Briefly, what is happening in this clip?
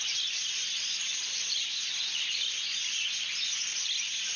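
A room full of budgerigars chattering together: a dense, continuous high twittering, with a low steady hum underneath.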